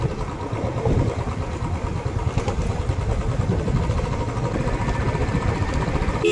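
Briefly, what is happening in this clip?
Royal Enfield Classic 350 single-cylinder motorcycle engine running steadily on the move, swelling louder a few times.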